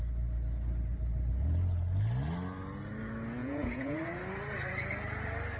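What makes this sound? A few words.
sports car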